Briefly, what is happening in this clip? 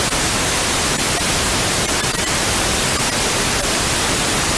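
Steady white noise: an even hiss, brightest in the high treble.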